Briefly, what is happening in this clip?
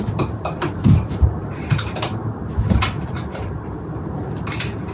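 Scattered light clicks and knocks of curtain panels being slid and adjusted by hand along a curtain rod, irregular and of varying loudness.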